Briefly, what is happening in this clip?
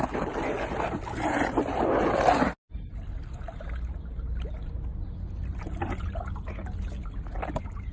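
Hippopotamus chewing a mouthful of leafy vegetables and carrots: wet, irregular chewing and crunching noises.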